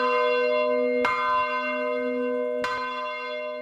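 A church bell swinging in its belfry, struck by its clapper three times about a second and a half apart, each stroke ringing on in long sustained tones that slowly fade.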